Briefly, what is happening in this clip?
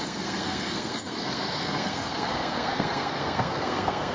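Class 150 Sprinter diesel multiple unit running slowly past.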